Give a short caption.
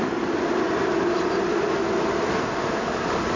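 Steady driving noise heard from inside a Land Rover Discovery rolling slowly alongside the Channel Tunnel shuttle's car-carrying wagons.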